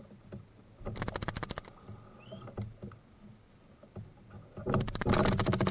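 Paddle strokes in creek water: a short burst of splashing and dripping about a second in, then a louder, longer one near the end.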